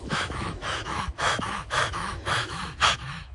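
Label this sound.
dog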